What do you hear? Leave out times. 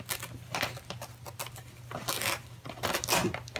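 A Pembroke Welsh Corgi tearing wrapping paper off a gift box with its mouth: scattered crinkles and short rips.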